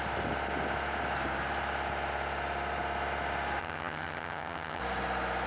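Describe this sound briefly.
Engine of a tracked solar-pile ramming machine running steadily, with its hum shifting in pitch now and then. The post is being positioned, and no pile is being hammered.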